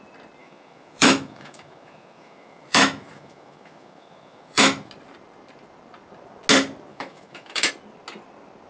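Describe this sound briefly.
Hammer blows on the top die of a blacksmith's guillotine tool, driving its butcher dies into a red-hot mild steel bar to set in the shoulder of a tenon.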